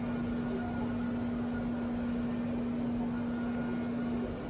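A 5-axis CNC mill's spindle and end mill cutting a metal part under flood coolant: a steady, even hum over the hiss of coolant spray. The hum cuts out briefly near the end.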